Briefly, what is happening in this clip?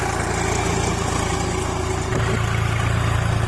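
Swaraj 744 FE tractor's three-cylinder diesel engine running steadily under load as it pulls a cultivator through the field.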